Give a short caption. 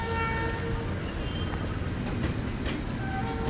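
Philippine National Railways passenger train passing close by: a steady low rumble of the coaches running on the track.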